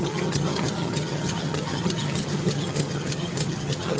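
A six-legged robot's servo motors running with a steady mechanical whirr as it walks, with rapid irregular clicks as its curved legs tap the course floor.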